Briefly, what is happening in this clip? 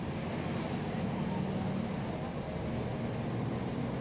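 Mercedes-Benz OF-1724 city bus's OM 926 LA six-cylinder inline diesel engine running under way, heard from inside the bus as a steady low hum.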